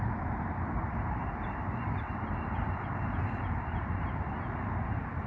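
Steady outdoor background noise with a low rumble, and a run of faint, short bird calls repeating several times a second in the middle.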